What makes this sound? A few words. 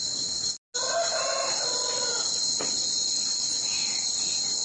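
rooster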